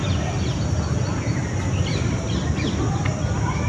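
Outdoor ambience: birds chirping in short calls over a steady high insect drone, with a low rumble of wind on the microphone underneath.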